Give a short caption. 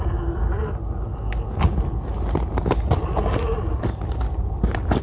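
Small electric motor and gearing of an RC rock crawler whining as it crawls slowly up rock, the pitch wavering with the throttle. Tyres crunch and scrape on the stone.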